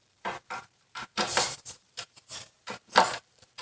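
Hands handling the horn's plywood mounting plate in a speaker cabinet: a string of short scrapes and knocks, with a longer scrape about one and a half seconds in and the loudest knock about three seconds in.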